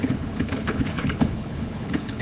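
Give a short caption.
Fingers typing on a computer keyboard: quick, irregular key clicks.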